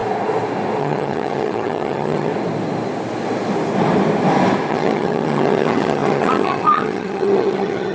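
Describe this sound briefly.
Running sound inside a JR Kyushu 305-series EMU motor car.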